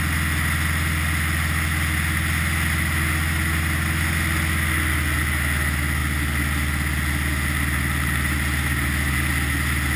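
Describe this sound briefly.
Light ski-plane's engine and propeller running steadily, with wind rushing past the outside of the aircraft.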